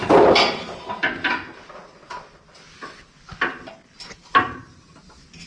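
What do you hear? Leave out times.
Scattered knocks and clanks of tools on metal as the old exhaust pipe under a Nissan Hardbody mini truck is worked loose from beneath.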